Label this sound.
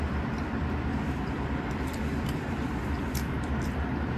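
background rumble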